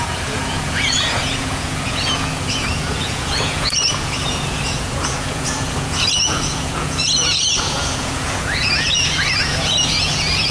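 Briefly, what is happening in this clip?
Poodles close by, panting and moving about.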